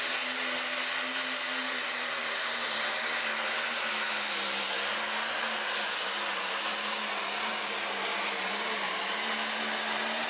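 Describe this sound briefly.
Light pro stock pulling tractor's turbocharged diesel engine running flat out under load while dragging the pulling sled, the pitch wavering slightly as it goes.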